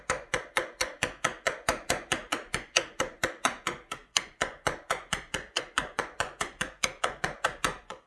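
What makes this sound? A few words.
hammer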